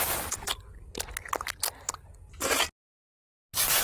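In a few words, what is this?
crunching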